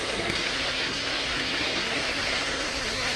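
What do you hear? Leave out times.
Steady rushing of a small mountain waterfall and stream, with a few faint clicks.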